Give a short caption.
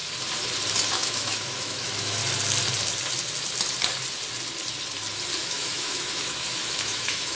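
Sliced onions frying in hot ghee and oil in an open pressure cooker.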